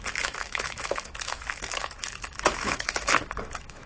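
Thin plastic packaging of a pack of battery cells crinkling and crackling in the hands as it is opened, in dense irregular crackles that thin out near the end.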